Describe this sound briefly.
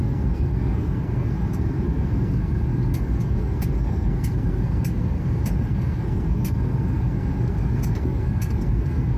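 Steady cabin noise of a Boeing jet airliner on descent: the low rush of its turbofan engines and the airflow over the fuselage, with a faint steady whine above it.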